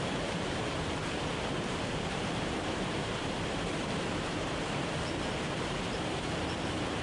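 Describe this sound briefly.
Steady rush of a waterfall and fast-flowing river water.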